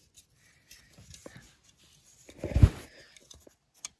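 Handling noise from a plastic fire detector base and its cables being moved about by hand: faint rustles and small clicks, with one louder thump nearly three seconds in.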